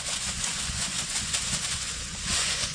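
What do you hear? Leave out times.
Pork loin and vegetables sizzling over charcoal, with scattered clicks and taps of cooking utensils.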